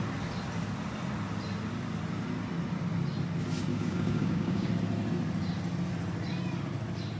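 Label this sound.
vehicle engine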